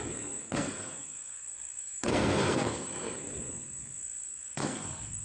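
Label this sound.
firework cake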